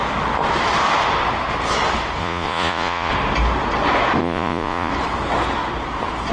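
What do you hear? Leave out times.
Ice hockey skates scraping and carving the ice in a continuous hiss that swells and fades.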